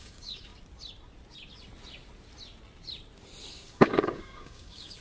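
A bird chirps over and over, about two short falling chirps a second. About four seconds in there is one sudden loud sound.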